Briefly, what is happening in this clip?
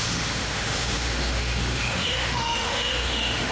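Birds chirping and calling at intervals over a low steady rumble.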